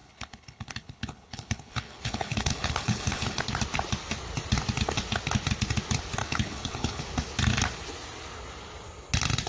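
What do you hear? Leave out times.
Fireworks going off: sharp irregular bangs.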